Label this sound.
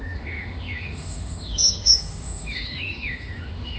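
songbird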